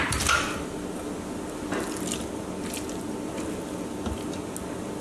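Raw pork rib pieces tipped from a glass bowl into an empty stainless steel pot, landing with a few wet thuds in the first half second. After that only faint occasional taps as the pieces are spread out with a silicone spatula.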